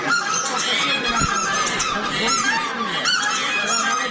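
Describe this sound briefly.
Goose honking: many short honks overlapping in a dense, continuous chorus.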